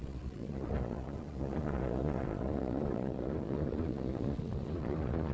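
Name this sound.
wind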